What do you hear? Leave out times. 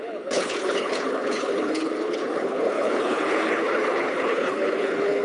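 Cars passing along a street: engine and tyre noise.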